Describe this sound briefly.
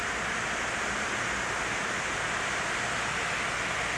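Steady running noise of a tunnel car wash: water spraying onto a vehicle and cloth wrap brushes spinning against it, with a low machinery rumble underneath.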